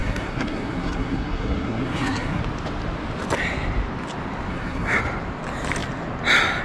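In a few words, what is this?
footsteps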